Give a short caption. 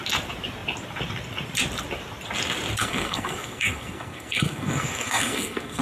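Rice, dal and cabbage curry being mixed by hand on a steel plate and eaten, with chewing. Short, irregular clicks and wet smacks, faint throughout.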